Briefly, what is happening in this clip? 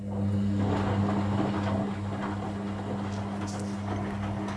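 Whirlpool FL 5065 front-loading washing machine's motor starting up and turning the drum through water in a rinse: a steady motor hum with water sloshing and clothes tumbling.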